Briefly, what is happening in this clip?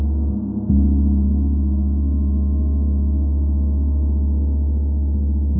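32-inch Paiste Symphonic gong played softly and continuously.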